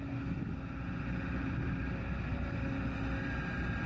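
Kobelco SK200 hydraulic excavator's diesel engine running steadily under working load as the boom and bucket dig into a soil pile: a low, even rumble with a faint steady whine above it.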